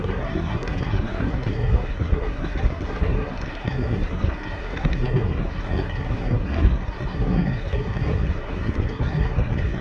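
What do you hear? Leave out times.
Wind buffeting the microphone of a camera on a moving bicycle, a steady gusty rumble, with the bike's tyres rolling over the concrete deck beneath it.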